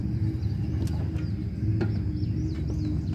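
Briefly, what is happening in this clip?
Compact tractor engine idling with a steady low hum.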